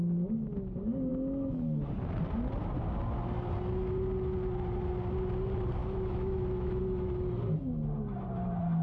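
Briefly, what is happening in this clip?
Toyota 1JZ VVT-i straight-six in a drifting Nissan 240SX S13, heard from inside the cabin.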